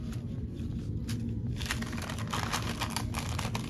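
Clear plastic packaging crinkling as it is handled, in irregular crackles.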